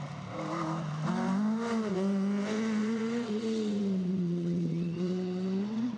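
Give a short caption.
Two rally cars driven hard, one after the other.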